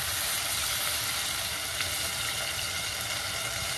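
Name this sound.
frying pan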